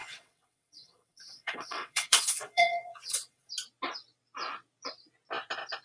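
Clothes hangers clicking and clattering against a clothing rack and each other as garments are hung up and taken down, with one short ringing clink about three seconds in.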